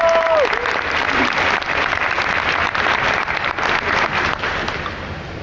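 Audience applauding, with a long held tone over it that ends about half a second in; the clapping dies away about four and a half seconds in.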